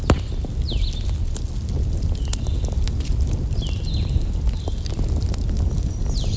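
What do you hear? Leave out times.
Wood fire in a fireplace crackling, with scattered small ticks and three sharper pops over a steady low rumble.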